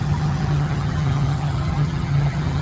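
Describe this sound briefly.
Heavy diesel earthmoving machinery running steadily with a deep engine drone.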